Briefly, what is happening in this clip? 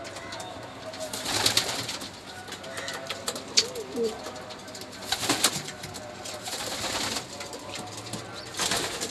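Domestic pigeons cooing in a loft: many short, low coos, thickest in the first two-thirds, with several brief noisy rustles in between.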